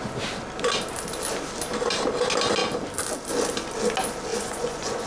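Wooden spoon stirring and scraping in a stainless steel saucepan: faint, irregular clinks and scrapes, busiest about two to three seconds in.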